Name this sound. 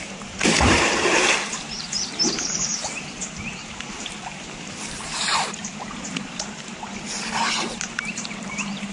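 water splash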